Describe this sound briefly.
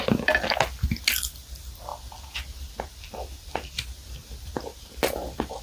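Biting and chewing a crusty, streusel-topped bread, with a dense run of sharp, irregular crisp crunches.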